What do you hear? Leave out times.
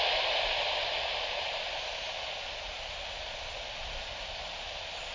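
Air traffic control radio feed hissing with static.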